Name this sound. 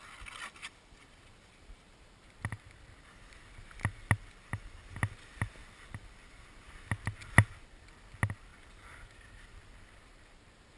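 ski gear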